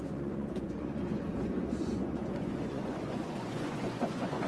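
Steady low rumble of a sportfishing boat's engine running, mixed with wind and sea-water noise on deck.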